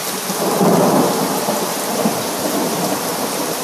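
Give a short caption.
Thunderstorm.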